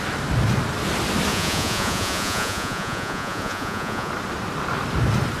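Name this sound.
ocean waves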